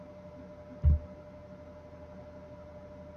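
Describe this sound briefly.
A few spaced computer mouse clicks.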